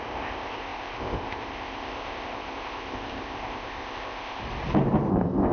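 Steady heavy rain hissing, then a rumble of thunder rolls in about four and a half seconds in and grows louder.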